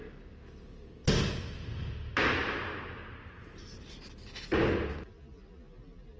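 Tennis ball air cannon firing: three loud bangs over about three and a half seconds, the last one duller, each trailing off over a second or so and echoing in a large bare room.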